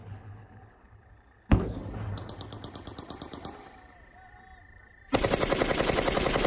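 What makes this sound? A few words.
machine gun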